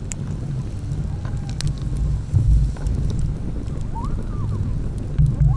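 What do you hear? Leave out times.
Campfire crackling with a few sharp pops over a low rumble. Faint distant calls can be heard.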